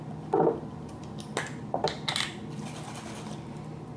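A handful of short knocks and clicks from bottles and a shaving cream can being handled and set down around a plastic bowl.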